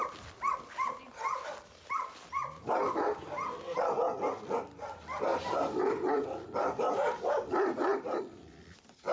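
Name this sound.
dog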